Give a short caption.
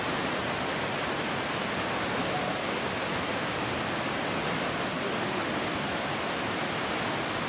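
The Aare river's white water rushing through a narrow rock gorge: a steady, unbroken rush of water.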